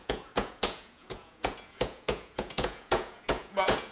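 Hands slapping and patting pizza dough flat on a wooden cutting board, shaping it into a round: a quick, irregular series of sharp slaps, about three a second.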